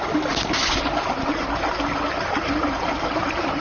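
Steady trickling of pond water at the bank, with one short, sharp noisy burst about half a second in.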